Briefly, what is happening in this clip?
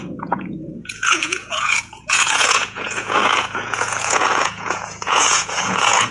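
Ice coated in matcha powder being bitten and chewed close to a clip-on microphone: quick, irregular crunching.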